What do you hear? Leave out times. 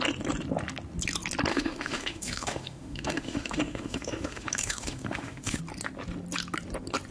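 Close-miked ASMR eating of cheesy lasagna: continuous chewing and mouth sounds, broken by many short, sharp clicks.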